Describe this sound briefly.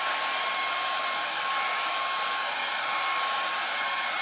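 Handheld hair dryer running continuously, blowing poured acrylic paint across a canvas: a steady rush of air with a constant high whine.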